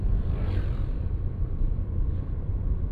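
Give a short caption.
Steady low rumble of wind and road noise while riding a Honda Beat automatic scooter.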